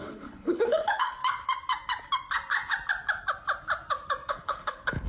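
A woman laughing hard: a long run of quick, high-pitched bursts of laughter, about five a second, rising in pitch over the first second.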